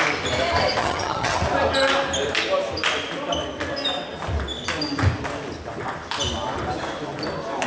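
Table tennis balls clicking off bats and table tops in quick, irregular rallies, with more clicks coming from other tables in play in the hall. Indistinct voices are heard underneath.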